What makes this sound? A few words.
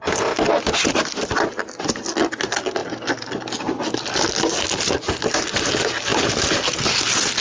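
card wrappers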